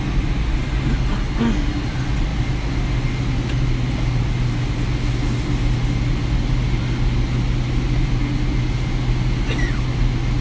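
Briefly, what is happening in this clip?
Steady low drone inside a Boeing 787 Dreamliner's cabin as the airliner taxis with its engines at idle, holding the same level throughout, with a few faint ticks.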